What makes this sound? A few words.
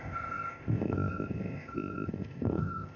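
reversing alarm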